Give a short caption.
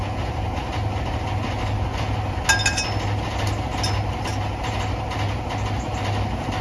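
Steel socket and breaker bar clinking against the truck's wheel nuts in a few sharp metallic knocks as the nuts are worked loose by hand.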